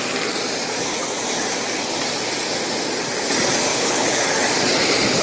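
Hot tub jets churning the water: a steady rushing, bubbling hiss that gets slightly louder a little past halfway.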